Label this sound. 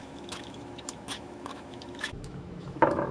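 juice straining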